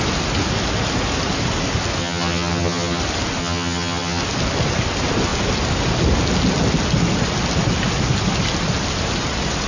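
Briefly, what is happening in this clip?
Heavy rain falling steadily, with thunder rumbling over it.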